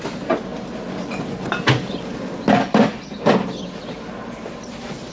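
Light, scattered knocks and clinks of kitchen work, such as crockery and cupboards being handled. The loudest are two sharp knocks close together about two and a half seconds in, with another just after.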